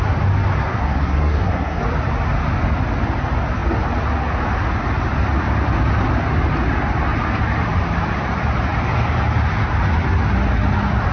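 Thunderstorm: a steady rushing noise of wind and rain with a deep low rumble throughout.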